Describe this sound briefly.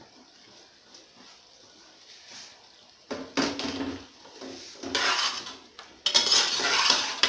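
Metal slotted spatula scraping and stirring chicken and chopped tomatoes in an aluminium pressure-cooker pot.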